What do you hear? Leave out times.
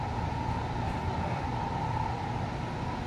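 Steady running noise inside a Breda P2550 light-rail car at speed: an even rumble of the wheels on the rails and the car's running gear, with a constant hum above it.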